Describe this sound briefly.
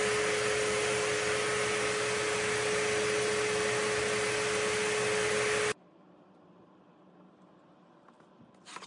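Festool random orbital sander running on a walnut end-grain cutting board, with its dust extractor drawing through the hose: a steady whining hiss that changes abruptly several times between edited stretches.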